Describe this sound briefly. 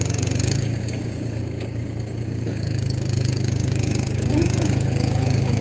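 Mahindra 275 DI tractor's three-cylinder diesel engine running steadily while it works a flooded paddy field.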